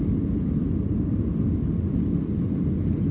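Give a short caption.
Steady, deep roar of a Boeing 737 heard inside the passenger cabin during its climb after takeoff: engine noise and rushing air, with no change in level or pitch.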